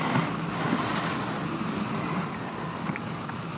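Room tone of a courtroom picked up through the audio feed: a steady, low hiss with no distinct event.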